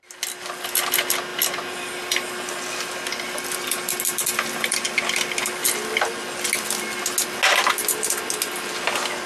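Scattered light metallic clicks and clinks of hand tools, a ratchet, extension and sockets being handled and worked, with one sharper clack about three-quarters of the way through. A faint steady hum runs underneath.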